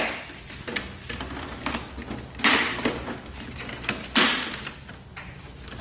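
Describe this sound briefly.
Plastic paper-support cover of an HP Deskjet 3055A inkjet printer handled and pushed into place on the printer's plastic body: scattered plastic clicks, knocks and scraping.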